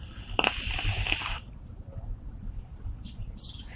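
A hit drawn on a vape, a Bonza rebuildable dripping atomizer on a Pulse box mod: a hiss of air and vapor about a second long, starting about half a second in. Only faint small sounds follow.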